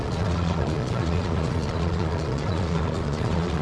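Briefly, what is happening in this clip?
John Deere small square baler running while it picks up a windrow of hay, its pickup tines and plunger making a loud, steady mechanical clatter.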